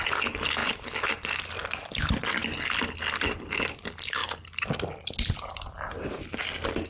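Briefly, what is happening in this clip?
Close-miked eating of spicy carbonara instant noodles: continuous wet chewing with many sharp mouth clicks, and noodles slurped in from chopsticks.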